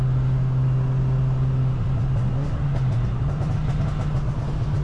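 Inside the cabin of a VW Golf Mk4 driving on a wet road: a steady low engine drone with tyre and road noise, the drone turning uneven about two seconds in.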